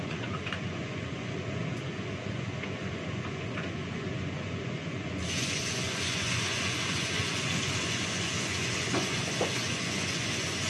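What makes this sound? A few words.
dishes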